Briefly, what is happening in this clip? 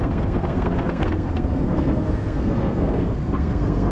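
Wind buffeting the microphone of a motorcycle travelling at speed, a loud steady rush with a low rumble and a faint hum underneath.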